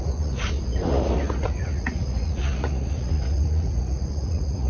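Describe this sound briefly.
Steady chorus of insects, with a low steady rumble beneath. Scattered brief clicks, knocks and short chirps come and go.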